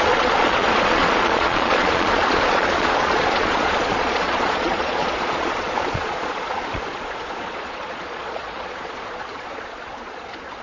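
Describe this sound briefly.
Water pouring and splashing steadily, as from a small rock waterfall falling into a pool.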